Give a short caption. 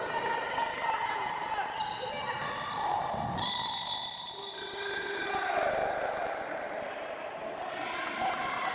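Handball bouncing on a wooden indoor court during play, with voices of players and spectators throughout, echoing in the hall.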